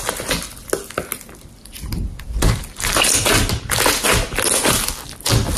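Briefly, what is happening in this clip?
Hands kneading and pressing a large lump of foam-bead slime: squishing with dense, irregular crackles and pops that come in clusters, louder at times and sparser at others.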